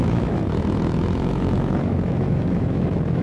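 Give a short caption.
Motorcycle cruising at highway speed: a steady engine hum mixed with heavy wind noise on the microphone.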